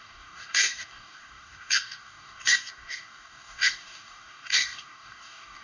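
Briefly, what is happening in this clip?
Grey-headed swamphen calling.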